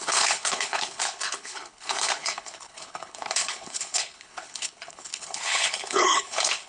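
Crinkling of a plastic potato chip bag being handled and moved around, in irregular bursts of crackle that die away near the end.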